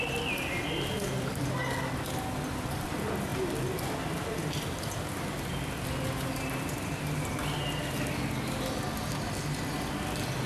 Carrer de Joan Blanques, Barcelona, España - Rain18042020BCNLockdown
Raw field recording made from the window during the COVID-19 Lockdown. Rain and sounds from the city streets and the neighbours. Recorded using a Zoom H2n.
Catalunya, España